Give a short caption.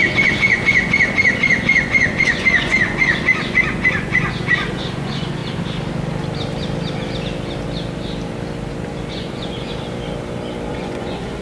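Bird calls.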